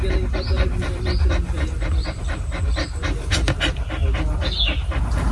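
A mother dog that has just given birth panting with quick, even breaths. A few faint high chirps come now and then.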